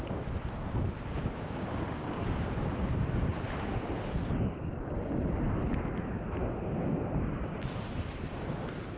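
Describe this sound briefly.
Whitewater rapids rushing and splashing around a kayak, with spray striking the camera close by; loud and continuous.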